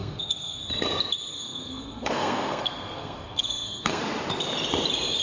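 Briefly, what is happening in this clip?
Badminton rally: racquets striking the shuttlecock in a string of sharp smacks that echo in a large sports hall, mixed with high-pitched squeaks of court shoes on the floor.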